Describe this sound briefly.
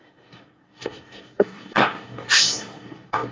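Feet landing on the floor during power skips.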